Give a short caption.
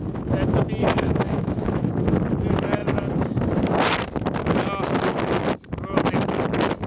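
Strong wind buffeting the camera microphone, a loud, continuous rumble.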